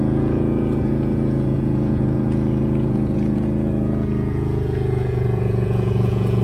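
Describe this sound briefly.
Can-Am Outlander 650 ATV's V-twin engine running through a loud aftermarket Straightline Performance exhaust while riding.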